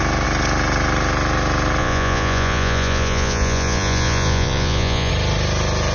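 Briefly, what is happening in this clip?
MWG 6500 diesel welder-generator engine running steadily while powering stick welding, with the crackle of the welding arc on the steel bucket.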